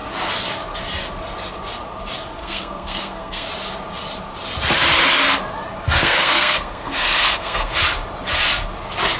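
Cloth rag rubbing over a wood-veneer box as wood stain is wiped on, in many short strokes with a longer, louder stretch of wiping in the middle.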